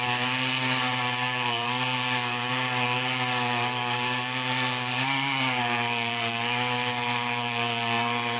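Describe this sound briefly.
Husqvarna 61 two-stroke chainsaw with a 28-inch Oregon PowerMatch bar.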